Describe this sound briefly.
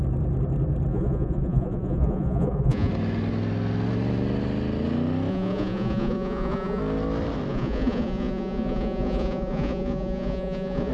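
2010 Yamaha YZF-R1's crossplane inline-four through a Yoshimura slip-on muffler, heard from on board.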